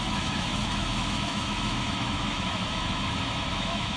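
Tour boat's engine running steadily under the constant rush of the waterfall and churning water.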